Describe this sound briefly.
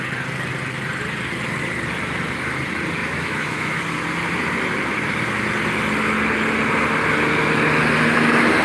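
Road traffic.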